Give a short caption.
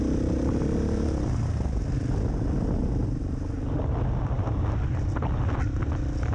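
KTM dirt bike engine running under way.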